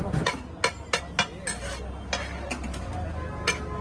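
Flat metal spatula stirring and scraping a large mound of pulao on a big iron tawa griddle, with irregular sharp clinks and scrapes each time the blade strikes the pan.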